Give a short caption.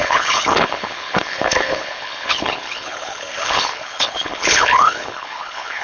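Street sound from an outdoor webcam, chopped into short, abruptly cut fragments by time-lapse.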